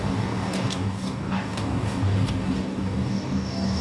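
A steady low machine-like hum in the background, with a few faint clicks scattered over it.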